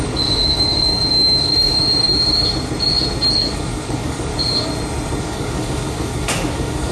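Kotoden retro electric train, led by car 300, pulling slowly away. A steady high wheel squeal breaks up about two and a half seconds in, over a low running rumble, and there is one sharp click near the end.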